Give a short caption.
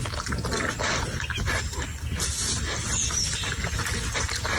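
A young wild boar chewing and crunching food off the ground, with many quick, irregular crunches.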